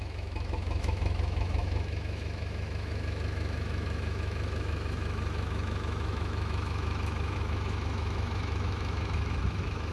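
Diesel engine idling steadily with a deep, even drone, a little louder for a moment about one and a half seconds in.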